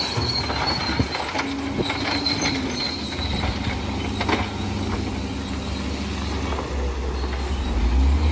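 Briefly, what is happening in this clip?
Heavy diesel earthmoving machinery working: a loud, deep engine drone with intermittent high metallic squeals, broken by a couple of abrupt breaks.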